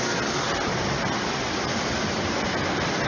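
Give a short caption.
Tokyo Metro Marunouchi Line 02 series subway train pulling into an underground station.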